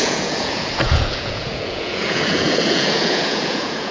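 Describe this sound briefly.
Small surf waves washing steadily onto a sandy beach.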